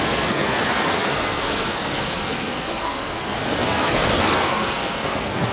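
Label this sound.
wind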